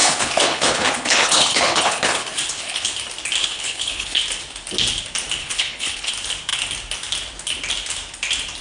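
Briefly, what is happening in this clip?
A class of children making the sound of rain with their hands and bodies as the thunderstorm dies away: a dense patter of many taps that thins out.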